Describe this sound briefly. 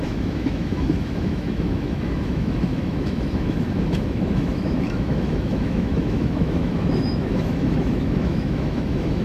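Freight cars of a BNSF mixed freight train rolling past: a steady low rumble of steel wheels on rail.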